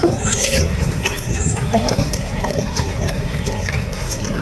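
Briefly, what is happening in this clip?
Outdoor ambience around gray langurs feeding on bananas.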